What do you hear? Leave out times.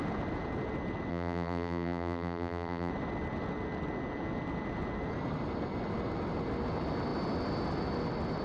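Eachine Airloader RC plane's twin electric motors and propellers in cruise: a thin, steady whine over heavy wind rush on the onboard microphone.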